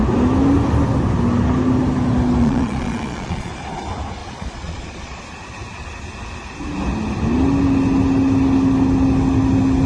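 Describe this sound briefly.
An engine running with a steady hum that rises in pitch and holds there several times, falling back in between, under heavy wind rumble on the microphone.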